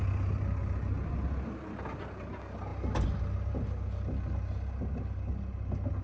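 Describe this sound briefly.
JCB 3DX backhoe loader's diesel engine running steadily under load as the machine works its arms and drives, with abrupt breaks in the sound.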